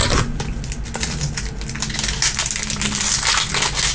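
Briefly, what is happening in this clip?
Trading cards and their packaging being handled close to the microphone.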